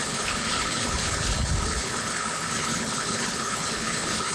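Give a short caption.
Bathroom tap running steadily into a wash basin, with hands being washed and rinsed under the stream.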